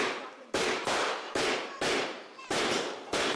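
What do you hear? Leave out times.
Fireworks going off in quick succession.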